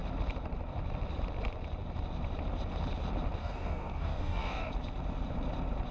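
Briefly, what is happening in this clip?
Steady wind and road rumble of a motorbike ride at speed, heavy and low, with wind buffeting the camera microphone.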